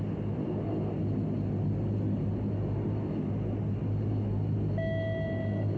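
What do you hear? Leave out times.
Steady drone of a de Havilland Canada Dash 8-100's turboprop engines and propellers, heard inside the cabin, with a strong low hum.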